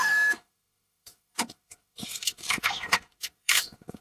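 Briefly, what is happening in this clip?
Metal lathe running, its gear train giving a steady whine, while it machines the back face of a stainless steel part.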